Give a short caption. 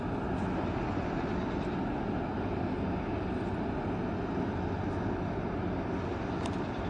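Steady low rumble with a faint hum underneath: the engine drone of the container ship EVER COMPOSE under way close by, with no change through the passage.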